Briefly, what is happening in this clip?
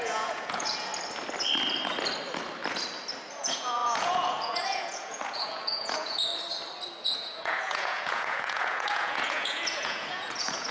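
Sounds of a youth basketball game in a reverberant gym: the ball bouncing on the court, sneakers squeaking on the floor, and players' voices calling out.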